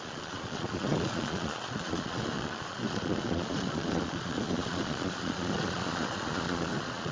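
Surf breaking and washing over a rocky shore, a steady hiss, with wind buffeting the microphone in uneven low gusts that grow stronger about two and a half seconds in.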